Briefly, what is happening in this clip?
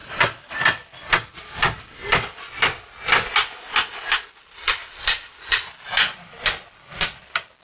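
Hammer driving nails into a wooden slat.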